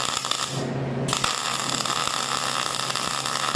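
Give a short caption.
MIG welder arc crackling as a finish weld is laid on steel.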